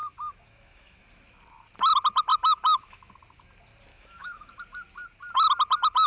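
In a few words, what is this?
zebra dove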